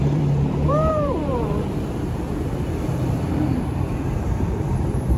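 Steady road-traffic noise with a low, level hum running under it. About a second in comes one short, high squeal that rises and then falls in pitch.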